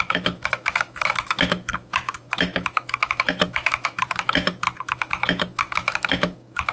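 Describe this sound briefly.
Stock Keychron V1 mechanical keyboard with factory-lubed C3 Equalz Tangerine linear switches and XDA-profile keycaps being typed on steadily, a fast run of keystrokes with a few short pauses.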